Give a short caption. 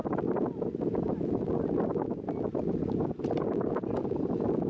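Wind buffeting the microphone: a loud, steady rushing rumble with frequent crackles.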